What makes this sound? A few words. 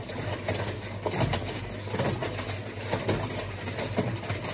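washing machine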